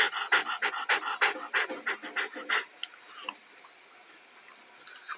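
Newborn schnauzer puppies suckling at their mother's teats: quick, rhythmic sucking at about four strokes a second, which stops about two and a half seconds in. A few faint small sounds follow near the end.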